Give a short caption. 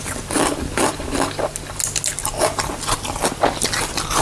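A person chewing a mouthful of spicy Thai seafood salad with glass noodles and fresh greens close to the microphone, with many irregular crisp crunches.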